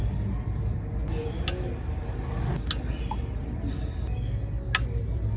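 A few sharp, isolated metallic ticks, a second or two apart, from a hot 203 mm GW refrigerated bicycle disc brake rotor cooling after hard braking. This is the ticking the rider likens to a hot motorcycle engine cooling down, sparse this time because the brake was not used much.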